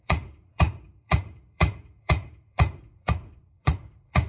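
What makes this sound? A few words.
hammer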